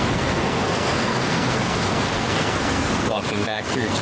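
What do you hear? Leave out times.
City street traffic on rain-wet roads, a steady wash of tyre and engine noise.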